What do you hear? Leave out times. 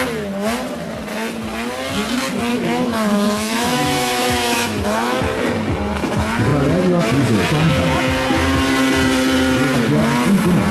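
Tuned Autobianchi A112 Abarth 70HP's 1050 cc four-cylinder engine revving hard, its pitch climbing and dropping again and again as the car accelerates and brakes around cones, with tyre squeal.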